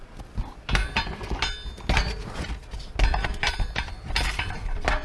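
Knocks and light metallic clinks from tools and parts being handled and set down, with some strikes ringing briefly, over a low handling rumble. The knocks come irregularly, about every half second to second.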